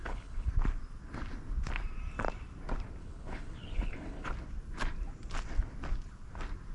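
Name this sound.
footsteps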